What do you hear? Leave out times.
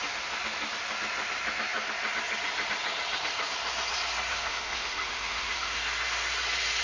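Narrow-gauge steam train working past.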